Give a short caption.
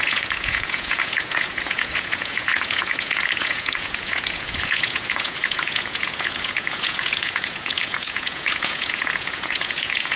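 Eel grilling on a clay pan over a wood fire, with a steady sizzle and crackle.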